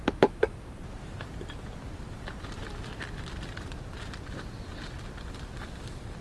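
A wooden spoon tapped four times in quick succession against a metal camp mug, then the light crinkling of a plastic packet as its contents are tipped into the mug.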